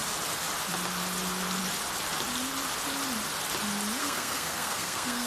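Steady rain falling during a flood, an even hiss of rain throughout. Underneath it a faint low tone holds and shifts in pitch a few times.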